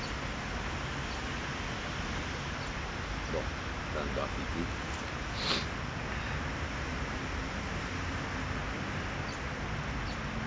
Archimede's testimony, Paris, 2004